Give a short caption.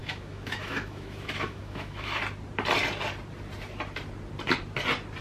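Small trowel scraping tile adhesive out of a bucket and spreading it onto the back of a clay brick slip: a dozen or so short, irregular scrapes.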